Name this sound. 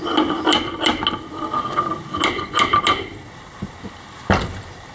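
hammer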